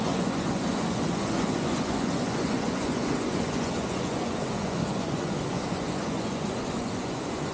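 Waterfall, water rushing steadily as a dense, even noise.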